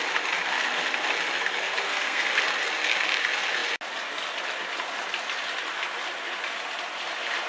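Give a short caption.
An OO gauge model train of tank wagons running along the track behind a model tank locomotive, with a steady rolling rumble of wheels and motor.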